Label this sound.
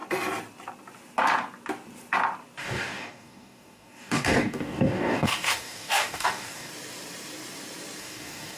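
knife chopping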